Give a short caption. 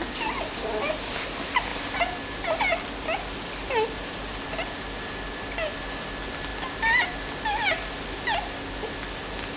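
Clumber spaniel puppies whining and squealing: many short, high-pitched squeaks that bend up and down in pitch, coming in scattered clusters.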